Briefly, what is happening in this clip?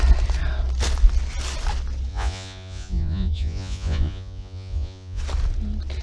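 Footsteps crunching through dry leaves and twigs on a forest floor, a stream of irregular crackles, over a steady low rumble on the microphone. A few brief murmurs of a voice come in now and then.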